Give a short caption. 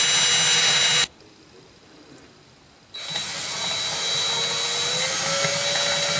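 Electric drill motor whining steadily as it turns the pinion of a cut-away three-jaw scroll chuck, driving the scroll that moves the jaws.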